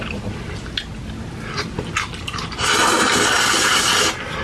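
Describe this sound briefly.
Two people slurping thick spicy instant ramen noodles.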